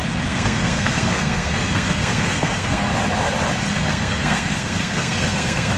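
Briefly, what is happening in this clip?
Covered hopper cars of a BNSF unit grain train rolling past steadily: a continuous rumble of steel wheels on rail.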